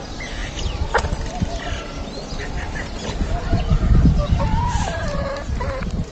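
Chickens clucking softly while foraging, with short scattered calls and a longer falling call about five seconds in. A low rumble swells around four seconds.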